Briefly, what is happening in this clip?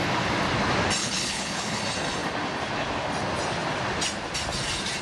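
Freight train of CSX hopper cars rolling past close by: steady rumble and clatter of wheels on the rails, with high-pitched wheel squeal coming and going several times.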